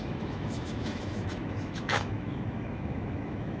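Steady low background noise, with one brief rustle or scrape about halfway through.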